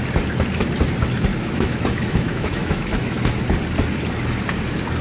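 Irregular light taps and crackles as gloved hands press and smooth coco peat into a plastic seedling tray, over a steady background hum. The sharpest taps come about one and a half seconds in and again about halfway through.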